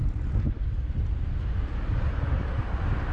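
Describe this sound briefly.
Steady low wind rumble on the microphone of a moving recumbent trike, with a light truck passing on the road alongside.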